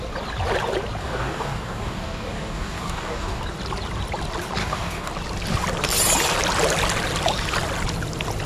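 Steady rush of tailwater river current flowing past, with a low rumble underneath and a brief high hiss about six seconds in.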